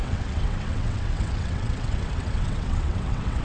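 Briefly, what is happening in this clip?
Road traffic on a busy city avenue: cars, vans and motorcycles running and passing close by, a steady engine and tyre noise.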